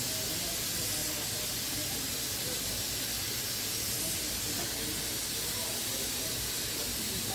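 Rotary bottle filling machine running with a loud, steady hiss of air, with faint voices underneath.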